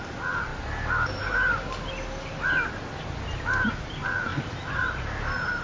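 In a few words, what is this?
crow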